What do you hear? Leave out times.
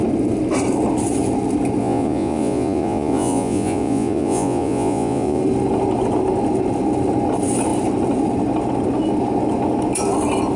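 Steady cabin noise inside an Airbus A380 taxiing on the ground: an even hum of the engines and air system heard from inside the cabin, with a few brief clicks.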